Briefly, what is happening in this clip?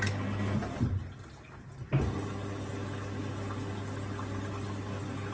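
Arçelik 7103 Y front-loading washing machine tumbling a wet load in its wash phase: a steady motor hum with water sloshing and splashing in the drum.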